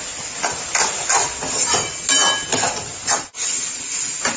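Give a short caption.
Metal spoon clinking and scraping against an aluminium kadai while stirring frying onion-tomato masala.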